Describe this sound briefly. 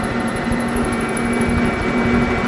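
Metal lathe running under power with an insert tool taking a heavy 100-thousandths cut on a metal bar that throws off blue chips.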